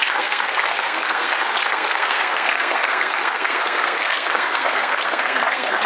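Audience applauding steadily, the clapping stopping near the end.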